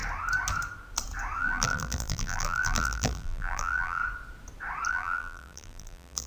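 Computer keyboard keys clicking irregularly as a name is typed into a search box and then deleted. Behind the typing, a short rising-and-falling call repeats about once a second.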